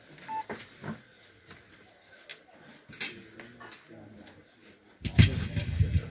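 A room full of people standing in a minute of silence: faint shuffling and a few scattered small clicks. About four and a half seconds in, a loud low rumbling rustle with knocks takes over.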